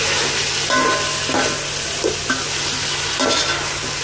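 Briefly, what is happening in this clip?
Tomatoes, onions and green chilies sizzling as they sauté in a pot, a steady frying hiss.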